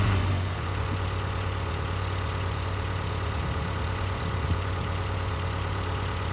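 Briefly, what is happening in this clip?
Small tracked excavator's diesel engine running steadily.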